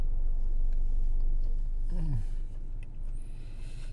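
Steady low hum of a car's engine idling, heard from inside the cabin. About two seconds in comes a short, low, falling 'mm' from someone eating.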